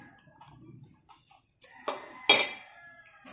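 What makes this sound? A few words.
sneeze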